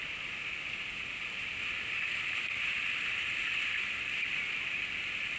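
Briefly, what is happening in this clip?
Whitewater rapids rushing around a kayak.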